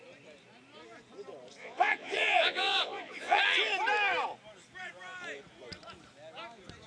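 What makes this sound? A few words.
shouting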